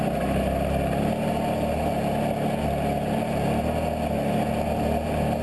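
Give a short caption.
Can-Am Outlander 650 XMR ATV's V-twin engine running under way on a snowy trail.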